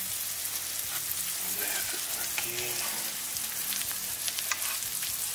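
Cheese-topped tostadas with grilled meat sizzling on a hot grill grate: a steady sizzle with sharp crackles here and there.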